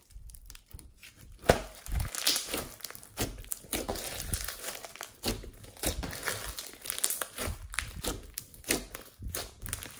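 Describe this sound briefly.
Glossy slime mixed with beads and glitter being stretched, pressed and kneaded by hand.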